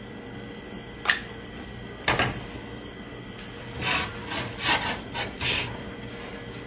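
Corn tortillas being laid and shifted on a metal stovetop griddle: a sharp click about a second in, then a knock, then several short scraping rustles a few seconds later, over a steady low hum.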